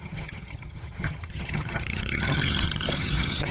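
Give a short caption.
Small pit bike engine running as it tows a plastic sled over snow, mixed with the sled scraping and hissing across the snow.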